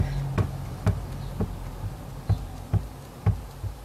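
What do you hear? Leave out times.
Stamp mounted on an acrylic block being tapped repeatedly onto an ink pad to ink it up.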